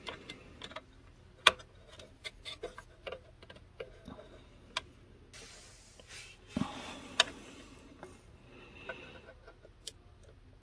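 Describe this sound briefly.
Small clicks, taps and rustling of hands fitting an M.2 NVMe SSD into a motherboard's M.2 slot inside a PC case, with a few sharper clicks as the drive is pressed into place. A faint steady low hum runs underneath.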